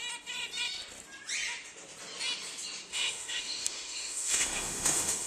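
Caged cockatiels and finches chirping in quick runs of short calls, then a burst of wing flapping near the end.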